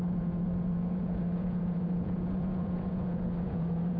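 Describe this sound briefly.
Snowmobile engine running at a steady cruising pitch under throttle.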